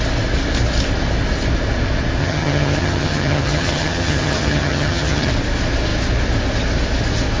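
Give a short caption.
Steady low hum inside a car cabin, with faint crinkling of a foil sandwich wrapper and chewing.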